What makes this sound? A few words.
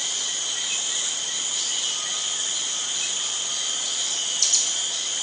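insects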